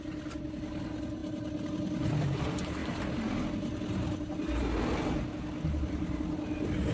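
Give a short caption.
A motor vehicle engine running and revving in the background.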